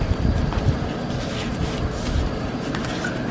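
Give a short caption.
Banana leaf being folded and pressed around a cake by hands in plastic gloves: soft, irregular rustling and crinkling.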